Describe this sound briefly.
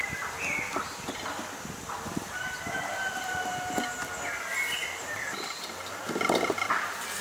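A rooster crowing, with small birds chirping around it, over soft knocks and rubbing of hands pressing pizza dough into a metal baking pan.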